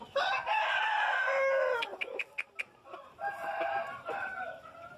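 An Asil gamecock crowing: one long crow starting about half a second in and ending on a falling note, followed by a quick run of sharp clicks and a second, fainter crow.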